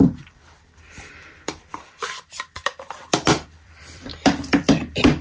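Light clicks and taps of stamping supplies being handled and set down on a tabletop, in a cluster at the start and another from about three and a half seconds in.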